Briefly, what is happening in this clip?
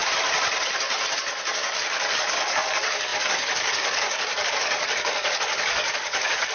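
Wire whisk beaten fast by hand in a bowl, a rapid, steady clatter of strokes, whipping double cream that is starting to thicken.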